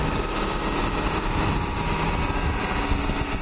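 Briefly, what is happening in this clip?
Sea tractor's engine running steadily, a constant hum under a loud rushing noise of surf and spray around the vehicle.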